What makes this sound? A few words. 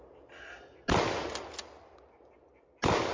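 shotgun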